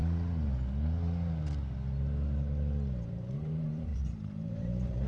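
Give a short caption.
Off-road side-by-side (UTV) engine revving hard as it claws through loose dirt mounds. The engine pitch rises and falls again and again, easing off briefly a few times before it picks up again.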